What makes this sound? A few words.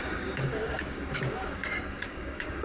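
connecting rod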